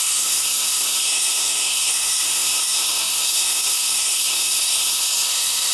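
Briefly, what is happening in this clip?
Dynabrade Dynafile III air-powered abrasive belt file running steadily, its narrow belt grinding the edge of a metal workpiece.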